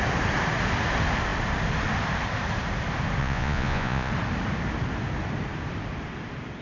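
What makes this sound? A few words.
sea waves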